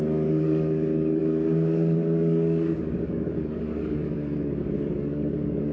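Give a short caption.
Yamaha MT-09's inline-three engine running through a Yoshimura R55 slip-on exhaust while riding. The exhaust note holds fairly steady with several abrupt pitch steps at gear changes.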